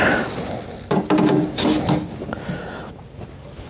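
Pneumatic quick-connect coupler on an air hose being pushed onto a plasma cutter's air inlet fitting: a short hiss of air, then a few sharp metallic clicks and knocks, the sharpest about two seconds in.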